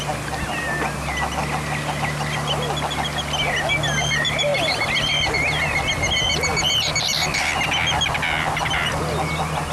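A flock of birds calling: many short, overlapping chirps and arching calls, busiest in the second half, over a steady low background hum.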